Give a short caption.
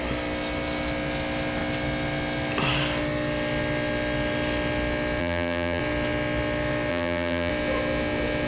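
Steady electric hum of running aquarium equipment, the air pump and filter, made of several steady tones.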